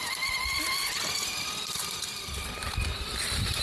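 Battery-powered Kid Trax Real Rigs ride-on toy truck driving, its small electric motor whining steadily, with low rumbling from its plastic wheels on concrete in the second half.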